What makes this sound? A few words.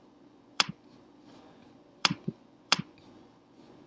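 computer mouse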